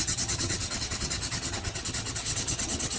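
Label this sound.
marker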